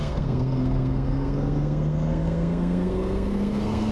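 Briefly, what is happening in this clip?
Single-turbo BMW inline-six in a swapped Subaru WRX, heard from inside the cabin under hard acceleration.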